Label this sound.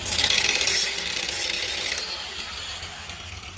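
angle grinder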